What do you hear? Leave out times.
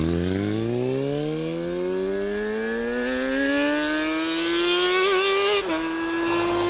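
2019 Kawasaki ZX6R's inline-four, stock exhaust removed, pulling away hard under acceleration.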